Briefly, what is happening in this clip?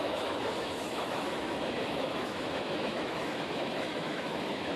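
Freight cars of a long mixed freight train, tank cars and covered hoppers, rolling past at a steady speed: a continuous, even rolling noise of steel wheels on the rails.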